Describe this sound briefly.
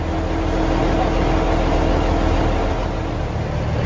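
A large vehicle engine running steadily with a low hum.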